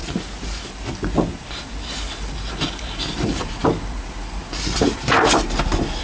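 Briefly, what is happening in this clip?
Large sheets of patterned scrapbook paper being turned over by hand, rustling and scraping against the stack and the wooden tabletop.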